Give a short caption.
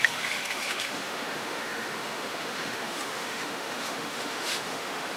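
Hands washing chopped goat intestine in steel bowls of water: sloshing and splashing.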